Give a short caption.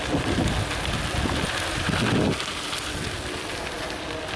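Wind buffeting the camera microphone on a moving mountain bike, with the tyres crunching over loose gravel and the bike rattling. There are a few brief louder knocks.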